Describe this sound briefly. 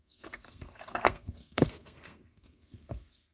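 A few light handling knocks.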